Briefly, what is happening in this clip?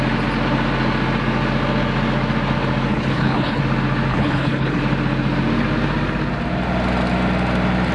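RK compact tractor's diesel engine running steadily.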